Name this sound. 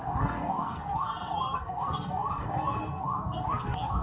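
siren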